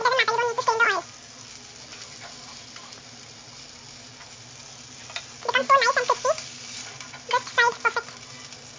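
Semolina-coated fish sizzling in a little coconut oil in a frying pan, with a metal spatula and spoon scraping the pan as the fried fish are lifted out. A high-pitched voice-like sound cuts in three times: near the start, about five and a half seconds in and about seven and a half seconds in.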